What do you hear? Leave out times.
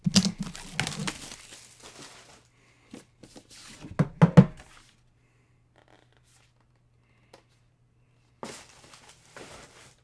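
Cardboard trading-card box being opened and handled by hand: a scattered series of thunks and clicks as the lid comes off and the inner case is lifted out.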